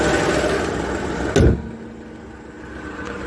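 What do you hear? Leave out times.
A 2008 Lincoln MKZ's 3.5-litre V6 idling steadily with the hood open.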